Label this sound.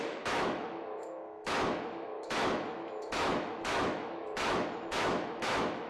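pistol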